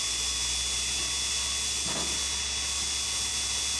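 Sherline CNC cam grinder's small motors running with a steady high-pitched whine and hiss. A low hum comes in just after the start, and there is a single brief knock about two seconds in.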